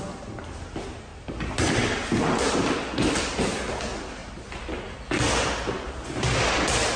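A small basketball thumping against the floor and wall during a scrappy one-on-one game on a mini court. The thuds are irregular, with the loudest ones in the last few seconds.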